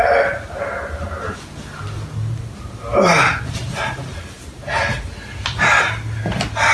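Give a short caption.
Large cardboard shipping box being opened and handled.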